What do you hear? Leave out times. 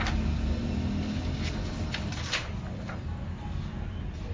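HP LaserJet M26a laser printer running as it feeds and prints a page, a steady mechanical hum with scattered clicks and paper rustling from sheets being handled.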